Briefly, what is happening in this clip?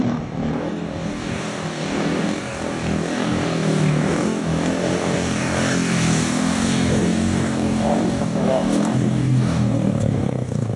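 KTM 450 supermoto's single-cylinder four-stroke engine revving as the bike rides up and is held in a wheelie, its pitch rising and falling with the throttle.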